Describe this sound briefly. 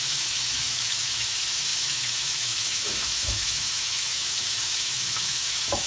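Breaded chicken gizzards frying in hot oil in a cast-iron skillet: a steady, even sizzle.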